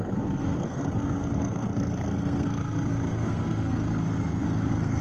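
Small Chinese dual-sport motorcycle's engine running steadily as the bike rides along under way.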